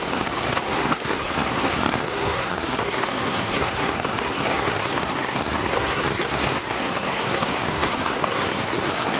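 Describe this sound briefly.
Heavy rain falling steadily, a dense even hiss of drops on wet pavement and surfaces.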